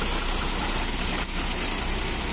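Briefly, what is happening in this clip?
Diesel engine of a Tata container lorry running at low speed as it turns.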